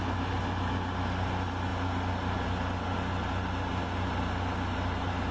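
REO military truck's engine running steadily under load, a low even drone, as it tows a truck stuck in the mud.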